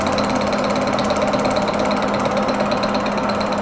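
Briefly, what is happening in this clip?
Monarch engine lathe running, its three-jaw chuck spinning while a tool bit faces a sixteenth of an inch off a water neck's flange.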